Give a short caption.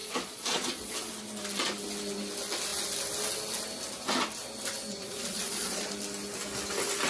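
Upright bagless vacuum cleaner running over carpet and sucking up loose coins and small debris, which rattle and clatter up through the nozzle into the dust bin in a constant stream of clinks and crunches.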